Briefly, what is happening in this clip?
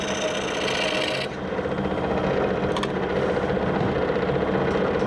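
Scroll saw running with a sandpaper strip clamped in place of the blade, the strip stroking up and down against the inside edges of a thin wood cutout: a steady machine hum under a continuous rasp of sandpaper on wood.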